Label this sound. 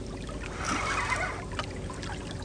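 water lapping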